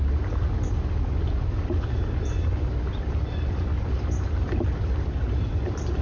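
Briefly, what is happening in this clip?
Female northern cardinal pecking at seed on a wooden board, with scattered soft taps.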